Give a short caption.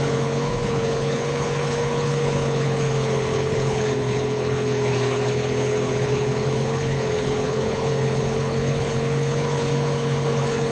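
Detroit Diesel 3-53 three-cylinder two-stroke diesel of a Clark 664B skidder running steadily while the machine drives, heard from beside its exhaust muffler.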